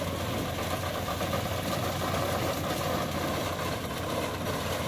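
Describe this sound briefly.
Yanmar AW82V combine harvester cutting rice: its diesel engine and threshing machinery run steadily and loudly, with a faint whine that wavers a little in pitch.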